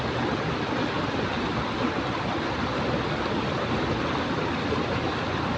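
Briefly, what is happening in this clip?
Shallow, fast-flowing stream water rushing and churning steadily over rocks.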